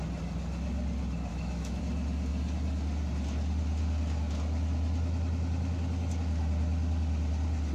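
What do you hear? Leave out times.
Off-road 4x4's engine running steadily as it drives a rough dirt trail, a continuous low drone.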